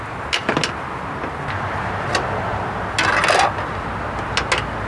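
Sharp clicks and knocks of plastic air-intake ducting and the intake box being worked loose and pulled out of a car's engine bay, with a short rattling scrape about three and a half seconds in, over a steady wind rumble on the microphone.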